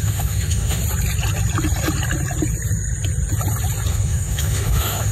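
Steady wind noise on the microphone over footsteps swishing through wet paddy grass and hands splashing in shallow muddy water, with one sharp thump about four and a half seconds in.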